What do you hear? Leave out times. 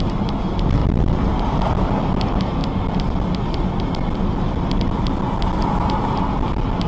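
Steady engine, tyre and road rumble of a car driving, heard from inside the cabin, with wind noise on the microphone.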